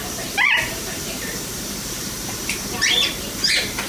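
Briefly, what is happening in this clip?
Lineolated parakeet giving short chirps.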